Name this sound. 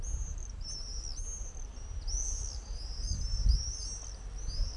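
bird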